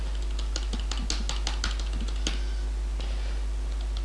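Computer keyboard being typed on: a quick run of keystrokes for about two seconds, then a few more scattered key taps, over a steady low electrical hum. It is a password being typed at a terminal's sudo prompt.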